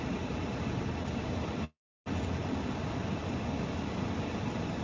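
Steady low rumble of a car cabin, engine and road noise, broken by a brief total dropout of the audio about two seconds in.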